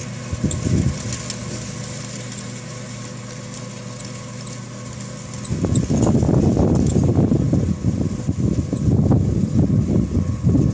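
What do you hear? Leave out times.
Kubota GL338 tractor's diesel engine running steadily under load, driving a rear-mounted flail mower through grass as it approaches.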